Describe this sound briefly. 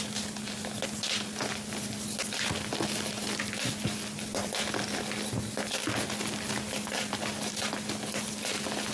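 White gym chalk blocks crushed and crumbled between bare hands into powder: dense, irregular crunching and crackling.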